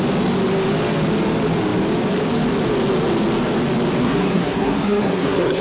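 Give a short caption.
Winged sprintcars' V8 engines running hard around a dirt oval, their pitch wavering up and down as the cars throttle through the turns.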